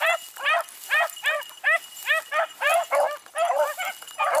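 Beagle hounds baying: short, rising-and-falling barks in a steady run of about two to three a second, with two voices overlapping at times.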